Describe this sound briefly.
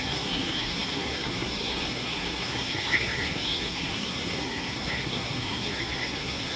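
Natural outdoor ambience.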